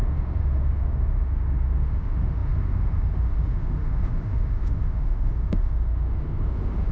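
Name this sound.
vehicle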